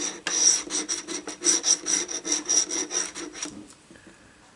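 Scratch-off lottery ticket being scraped in quick, repeated strokes for about three and a half seconds, then the scraping stops.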